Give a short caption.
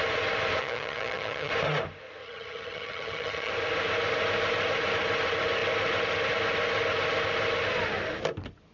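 Cordless drill running in its high-speed gear, spinning a 12 V DC motor used as a generator into a heater load. It labours under that load.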